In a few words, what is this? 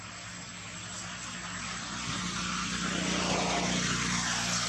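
engine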